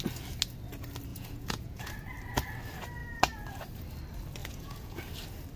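A rooster crowing faintly, one drawn-out call from a little before halfway through to about two-thirds through, with scattered sharp clicks and knocks.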